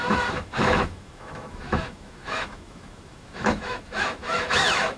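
Scattered short rubbing, scraping and knocking of wood and a cordless drill-driver being handled as a wooden shelf strap is fixed up. A brief whirr rises and falls near the end.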